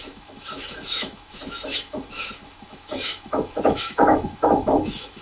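Marker pen writing on a white easel board: a run of short rubbing strokes, louder and quicker in the last two seconds.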